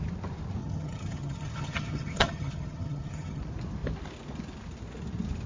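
Bicycle rolling along a boardwalk: a steady low rumble of the tyres over the planks, with a few separate clicks and rattles from the bike, the loudest about two seconds in.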